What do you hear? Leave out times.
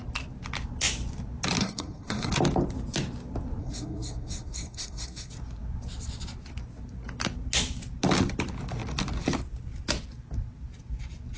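Ohuhu marker tips scratching across paper in runs of soft, even strokes. Several sharp clicks and knocks come from markers being handled, picked up and put down on the desk.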